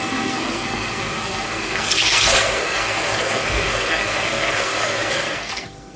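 Water running from a kitchen tap into a steel sink and a plastic bottle, with a louder splash about two seconds in. The flow cuts off near the end as the tap is turned off.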